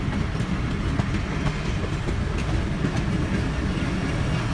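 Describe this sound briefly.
Pakistan Railways passenger coaches rolling along the track, a steady rumble of wheels on rail with light clacking over the rail joints.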